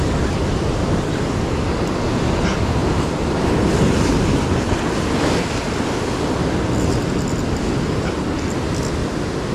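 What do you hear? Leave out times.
Ocean swell surging and breaking against a rock ledge, with wind buffeting the microphone.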